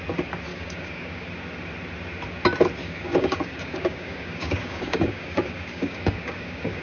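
Top cover of a Chinese diesel air heater being handled and slid onto its housing: scattered clicks and knocks of hard plastic, loudest a few seconds in, over a steady low hum.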